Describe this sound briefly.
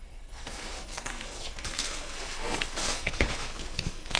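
Close handling noise: rustling and clicking that grows busier.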